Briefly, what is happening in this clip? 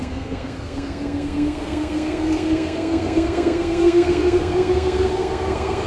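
JR 205 series electric commuter train pulling away from the platform: its traction motors whine, rising steadily in pitch as it accelerates, over the rumble of the wheels.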